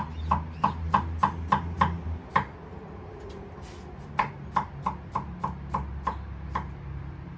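Kitchen knife chopping peeled turnip into chunks on a wooden chopping board: two runs of steady knocks, about three a second, with a pause of a second or two between them.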